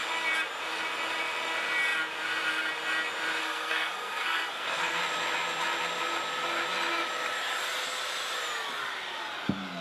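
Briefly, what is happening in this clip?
A die grinder grinding a mounting boss off a cast-aluminium 4AG 20-valve Blacktop throttle body, a steady high whine over a harsh grinding noise.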